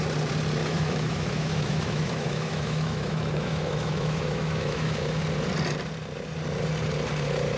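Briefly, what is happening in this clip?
Two-stage snowblower's small single-cylinder engine running steadily under load as it augers through deep, hard wet snow.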